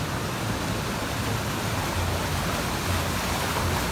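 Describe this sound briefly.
Floodwater rushing across a road and through yards in a steady, unbroken hiss.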